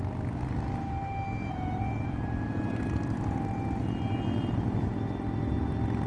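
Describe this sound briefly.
Steady city traffic noise, a low rumble of car and bus engines and tyres, with thin high tones coming and going above it.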